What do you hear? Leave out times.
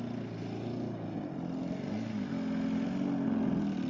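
The 3W 56iB2 twin-cylinder two-stroke petrol engine of a large model aerobatic plane runs at low throttle while the plane taxis on grass. Its pitch wavers up and down with small throttle changes.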